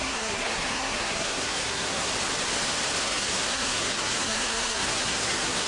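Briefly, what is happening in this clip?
Steady, even rushing hiss with no distinct events.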